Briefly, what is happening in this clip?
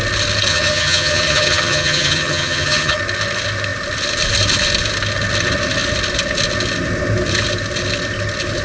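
Steady wind noise on a tornado probe's microphone under a storm, with a running crackle of raindrops striking the probe.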